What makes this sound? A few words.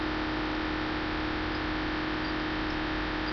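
mains hum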